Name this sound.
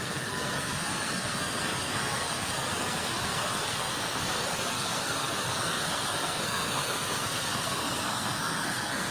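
stream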